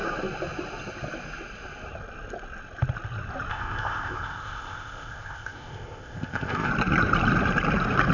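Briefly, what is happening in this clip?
Scuba regulator breathing heard underwater.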